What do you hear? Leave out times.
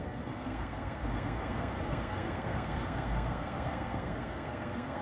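Britânia electric table fan running on a newly fitted replacement blade, a steady whir with a faint motor hum, under an irregular low rumble.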